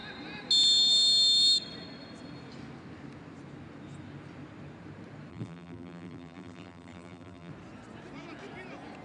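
A referee's whistle sounds one long, steady, shrill blast of about a second near the start. After it comes a faint background of distant players' voices.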